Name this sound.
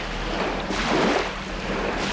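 waves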